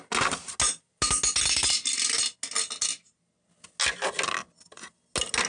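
Objects being handled: a run of knocks and clinks, some of them glassy, busiest about a second in, then a pause and a few more clatters near the end.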